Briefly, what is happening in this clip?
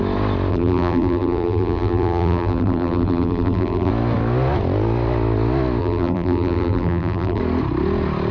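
Dirt bike engine revving hard and easing off again and again, its pitch climbing and dropping through the gears as it is ridden around a motocross track.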